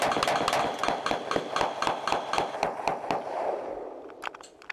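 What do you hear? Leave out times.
Gunfire on a shooting range: a few light clicks of gun handling.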